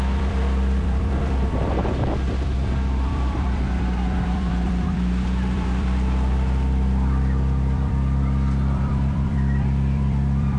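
Engine of a slow-running Main Street Vehicles cab, a steady low drone that shifts slightly in pitch about halfway through.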